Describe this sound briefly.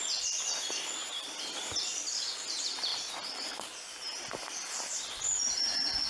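Woodland birds singing, a dense run of short high chirps and trills.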